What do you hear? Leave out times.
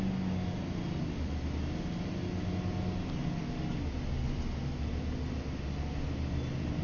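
Cummins ISL straight-six diesel of a 2008 Gillig Phantom transit bus running at highway speed, heard from inside the bus.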